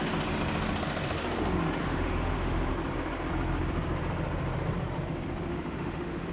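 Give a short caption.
John Deere 710D backhoe's diesel engine running steadily while the boom is worked on the hydraulics, with a few brief shifts in pitch.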